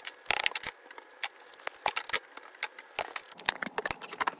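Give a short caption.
Hands squishing and kneading slime: dense, sticky clicking and popping that changes texture several times.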